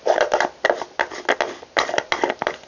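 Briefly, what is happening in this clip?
Fingernails tapping quickly on the lid of a round cosmetic jar, in bursts of rapid taps with short pauses between them.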